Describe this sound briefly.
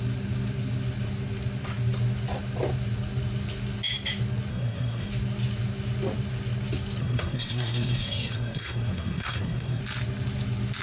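Kitchen sounds at the stove: a steady low hum runs underneath scattered clicks and knocks of utensils against a pot.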